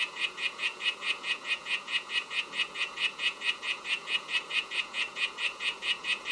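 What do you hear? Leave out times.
Oophaga sylvatica poison dart frog calling.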